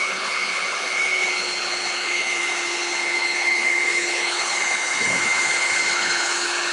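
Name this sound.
air pump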